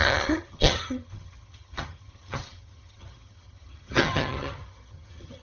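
A person getting up and moving away: rustling of clothing and movement, three dull thumps like footsteps about half a second apart, and another rustling noise about four seconds in.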